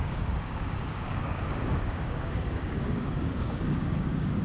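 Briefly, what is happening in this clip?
Road traffic heard from a moving bicycle, a steady low rumble of passing cars and motorcycles.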